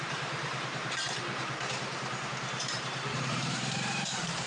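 A small engine idling with a fast, even pulse, growing louder for a moment near the end. Over it come a few light metal clicks from the stainless steel pipe chair frame being fitted together.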